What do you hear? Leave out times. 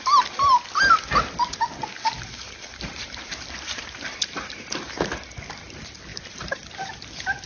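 Weimaraner puppies about four weeks old whimpering and squeaking as they eat gruel from a pan.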